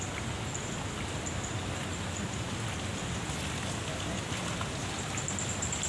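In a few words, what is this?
bird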